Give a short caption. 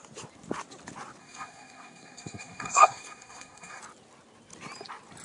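Two dogs, a chocolate Labrador and a white dog, play-fighting: scuffling on wood chips.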